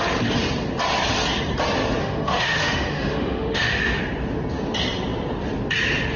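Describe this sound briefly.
Plastering trowels scraping across Venetian plaster on a ceiling in a run of short, irregular strokes, over a steady low background hum.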